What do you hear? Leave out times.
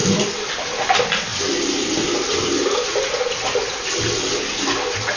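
Bathroom tap running steadily into a sink, with irregular splashing as water is scooped onto the face to rinse it.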